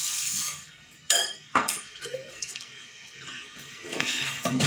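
Two sharp clinks of a plastic utensil against a ceramic noodle bowl about one and a half seconds in, the bowl ringing briefly. Near the end a child slurps noodles.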